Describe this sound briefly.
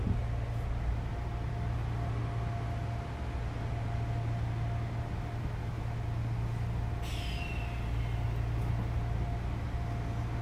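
Odakyu 8000 series chopper-controlled electric train heard from inside the car.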